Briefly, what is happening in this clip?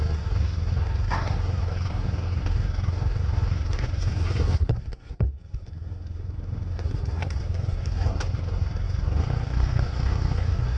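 Off-road vehicle's engine idling steadily, heard from beneath the vehicle, with scattered sharp cracks and crunches as its tyres roll over and crush things on the icy pavement.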